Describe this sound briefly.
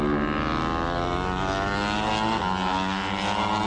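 Moto3 race motorcycles, 250 cc single-cylinder four-strokes, passing at high revs on the track. The engine pitch sweeps.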